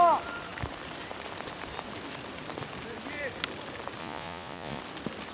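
A single loud shout during a football match in the first half-second, followed by a steady hiss of background noise with a few faint distant shouts and small knocks.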